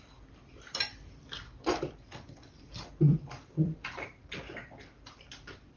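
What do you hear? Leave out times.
Someone eating quietly: chewing and slurping, with a metal spoon clicking irregularly against a ceramic bowl.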